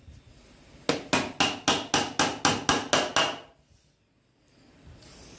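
Hammer driving a small nail into a wooden strip on a hardboard panel: about a dozen quick, even blows, about five a second, starting half a second in and stopping about two seconds later.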